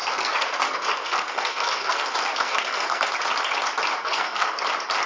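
Audience applauding: a loud, dense patter of many hands clapping at the close of a talk.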